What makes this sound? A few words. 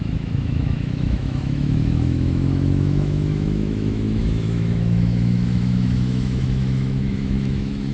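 vehicle engine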